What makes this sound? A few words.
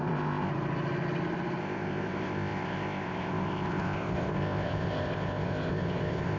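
car engine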